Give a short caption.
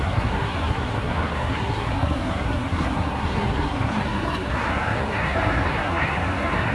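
A bird, crow-like, calling in two runs of short, falling calls.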